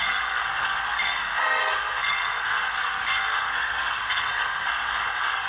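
Diesel locomotive idle sound from an HO-scale GE AC4400CW model's ESU LokSound 5 decoder, playing through the model's small onboard speaker as a steady hum with a light tick about once a second. A short toot comes about one and a half seconds in.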